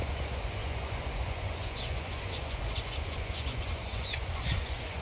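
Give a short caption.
A flock of birds calling over a steady low rumble.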